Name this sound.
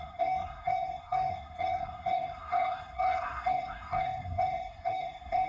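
freight train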